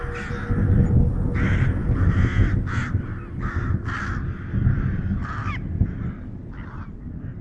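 Crow cawing, a series of about a dozen harsh caws at irregular intervals over a low rumble, growing fainter near the end.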